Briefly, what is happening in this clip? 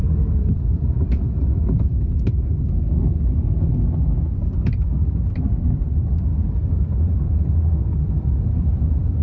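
A snowmobile towing a sleigh along a packed snow trail: a steady, loud, low rumble of the engine and the runners on the snow, with scattered small clicks and rattles.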